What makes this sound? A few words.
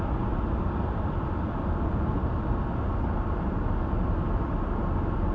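car horn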